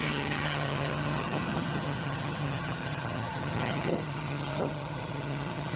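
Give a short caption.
Modified diesel pulling tractor's engine running flat out under load.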